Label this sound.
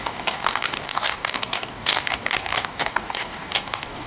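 foil wrapper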